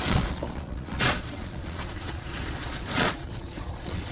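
Three sharp knocks on the boat, the first just after the start and the loudest, the others about a second and three seconds in, over a steady low rumble.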